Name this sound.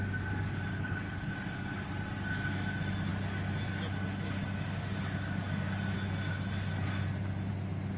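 vehicle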